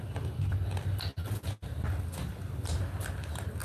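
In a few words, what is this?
clicks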